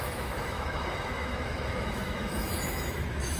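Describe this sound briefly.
Container freight train's wagons rolling steadily past at close range, a continuous rumble of wheels on rail.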